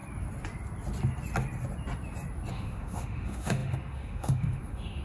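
Scattered small plastic clicks and knocks as red poultry watering cups are screwed by hand into the holes of a plastic container, with a few short high squeaks near the end.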